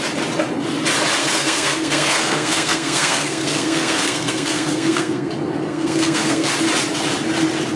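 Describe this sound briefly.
Kitchen work sounds: a steady low hum with a noisy haze, and scattered clicks and knocks of utensils and plastic containers being handled.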